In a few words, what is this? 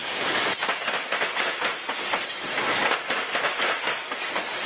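freight train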